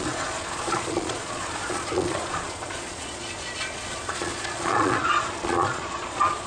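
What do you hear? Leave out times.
A wire whisk scraping and tapping against an enameled cast-iron pot as flour is whisked into sizzling brown butter to make a roux. A steady sizzle runs under the quick whisk strokes.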